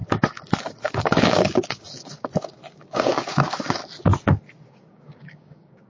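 Plastic shrink wrap crinkling and tearing as it is stripped off a sealed trading-card box, in two dense stretches of crackling with sharp clicks between, stopping a little over a second before the end.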